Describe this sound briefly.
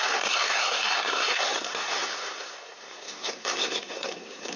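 Twigs crackling and popping as they burn in a Firebox Nano folding stick stove under a pot of water heating toward the boil.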